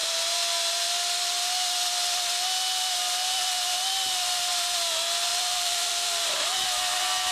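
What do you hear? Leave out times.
GERIMA SMA 40-P portable edge beveler milling a notch in the edge of a steel plate.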